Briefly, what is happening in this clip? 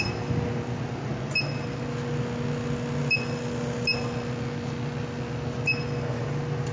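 Short single-pitched beeps, seven at irregular spacing, from the button keypad of a Bacharach multi-zone refrigerant gas monitor as its buttons are pressed. A steady machinery hum runs underneath.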